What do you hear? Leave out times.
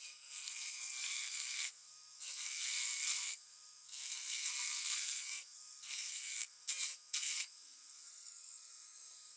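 Electric nail drill running with a steady whine.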